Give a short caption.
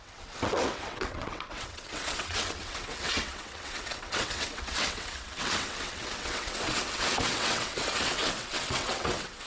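Packing paper and cardboard shoeboxes crinkling and rustling as shoes are handled and unwrapped, with many irregular sharp crackles.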